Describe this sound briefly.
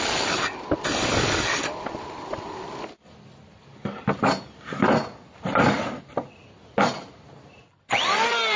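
Homemade table saw with a circular blade ripping a wooden board: long cutting passes broken by short quieter gaps.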